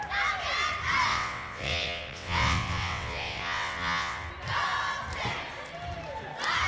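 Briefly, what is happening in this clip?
A cheerleading squad shouting a chant in unison, in short rhythmic bursts, over crowd noise in a gymnasium.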